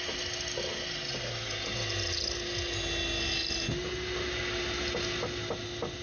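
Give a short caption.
Power drill running steadily, boring a rivet hole through roofing slate with a blunt metal bit.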